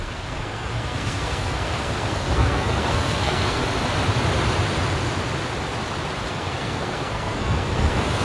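Ocean surf washing steadily, rising and falling in slow swells.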